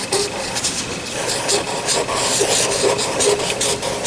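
Pen writing a word in cursive on paper, faint irregular scratching strokes.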